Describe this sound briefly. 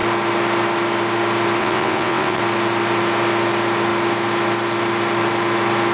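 Circular sawmill running steadily with no cut being made: a constant machine hum with a strong steady pitched tone.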